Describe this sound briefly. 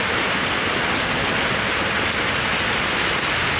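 Steady rain falling on wet ground and puddles.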